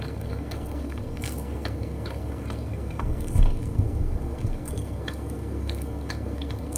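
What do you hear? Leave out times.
Close-miked chewing and mouth sounds of a person eating, with scattered small clicks and a few louder knocks over a steady low hum.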